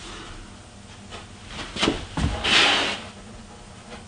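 Fingertip rubbing joint compound into a nail hole on a primed wooden drawer front: a brief scraping rub just under three seconds in, with a couple of soft knocks just before it.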